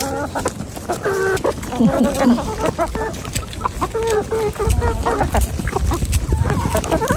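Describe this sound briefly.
A flock of backyard chickens clucking, a steady chorus of overlapping, wavering calls, with scattered sharp clicks.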